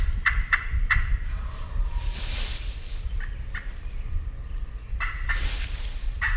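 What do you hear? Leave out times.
A wild turkey gobbler gobbles several times in short rattling bursts.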